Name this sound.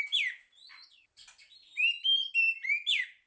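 magpie-robin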